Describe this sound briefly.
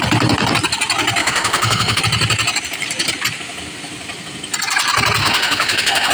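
Chapaka, a hand-held electric jigsaw-type wood cutter, sawing through a thin board with a fast, even stroke in two spells.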